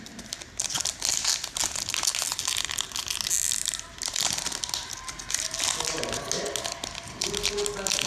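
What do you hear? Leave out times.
Foil booster-pack wrapper of Pokémon trading cards crinkling and tearing as it is pulled open by hand.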